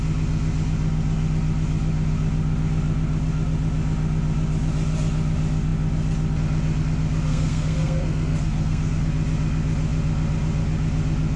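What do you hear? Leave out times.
Allis Chalmers C50 forklift engine idling steadily.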